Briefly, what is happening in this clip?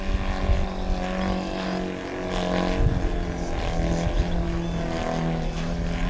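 3W 100 B2 twin-cylinder two-stroke gas engine of a large RC aerobatic plane running in flight overhead, a steady drone whose pitch shifts a little as the plane manoeuvres.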